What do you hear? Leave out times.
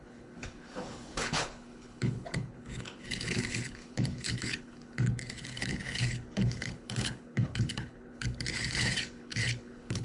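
Utility knife blade scraping along the joints between glass wall tiles, cleaning out the joints in many short, irregular strokes.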